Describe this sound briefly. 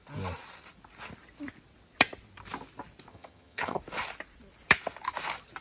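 Coconuts being husked by hand on a husking spike: irregular sharp cracks and short rasping tears as the fibrous husk is split and pried off the nut.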